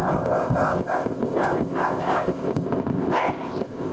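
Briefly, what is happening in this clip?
Aerial fireworks shells bursting.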